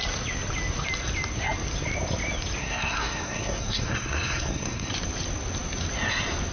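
A steady high-pitched insect drone, with a quick run of short repeated chirps in the first second or two and a few sharp clicks and knocks near the end.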